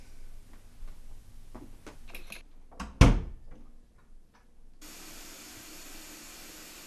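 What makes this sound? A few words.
door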